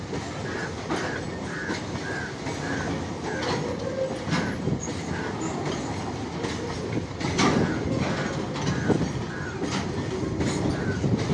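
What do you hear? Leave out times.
Bulk tank wagons of a long freight train rolling past on the adjacent track: a steady rumble of steel wheels clattering over rail joints, with occasional sharp clanks.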